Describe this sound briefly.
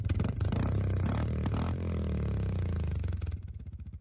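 Royal Enfield Meteor 350's single-cylinder engine running through a Red Rooster Performance aftermarket silencer, a fast, even exhaust beat.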